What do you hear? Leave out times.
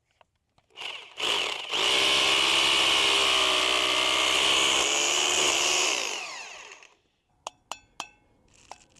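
Power drill boring into a concrete foundation wall for Tapcon screws.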